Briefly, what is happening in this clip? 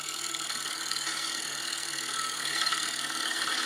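Turning gouge cutting into the face of a wooden blank spinning on a wood lathe: a steady scraping hiss of the cut over the lathe motor's hum.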